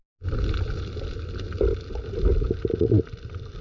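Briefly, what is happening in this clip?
Muffled underwater noise picked up by a camera in a waterproof housing: water rushing and gurgling, with scattered knocks and clicks.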